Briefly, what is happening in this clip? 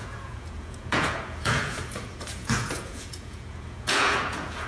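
Basketballs repeatedly striking the backboard and rim and bouncing on a concrete floor during a run of shots.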